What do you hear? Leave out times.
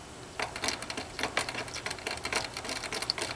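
Ferret licking the metal sipper tube of a hanging water bottle while it drinks: fast, irregular clicking from the spout.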